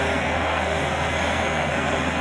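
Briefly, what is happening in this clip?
Handheld gas torch burning with a steady rushing flame, heating aluminum up to brazing temperature for a flux-cored aluminum rod.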